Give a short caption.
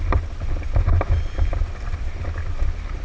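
Wind buffeting the microphone of a helmet camera on a mountain bike riding fast downhill, a steady low rumble.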